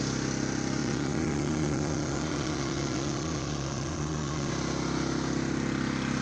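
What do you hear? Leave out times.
Yamaha 1070 snowblower engine running steadily under load while clearing and throwing snow.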